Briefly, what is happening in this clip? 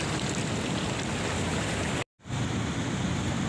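Steady rush of fast-flowing river water, with wind on the microphone.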